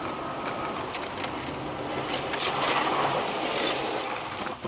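Car driving on a wet road, recorded from inside by a dashcam: steady road and engine noise with a few faint ticks.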